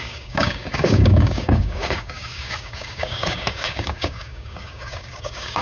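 Black cardboard knife box handled and opened by hand on a table: irregular knocks and taps as the box and its flaps are set down and pressed, with soft rubbing and sliding of the card between them. The sharpest knock comes a little under two seconds in, with another near six seconds.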